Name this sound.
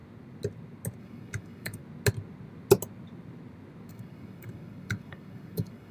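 computer keyboard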